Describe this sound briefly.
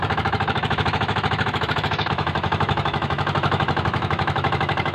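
Small engine of a motorized outrigger boat running steadily at trolling speed, with a fast knocking beat and an even, unchanging note.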